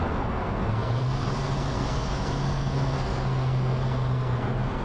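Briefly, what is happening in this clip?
Cab of a 1989 Winnebago Superchief motorhome at freeway speed: its 7.4 L Chevy 454 big-block V8 running steadily under a constant din of road and wind noise.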